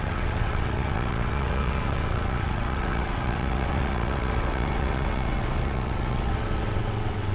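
Can-Am Maverick Trail 1000's V-twin engine running steadily as the side-by-side drives along a trail.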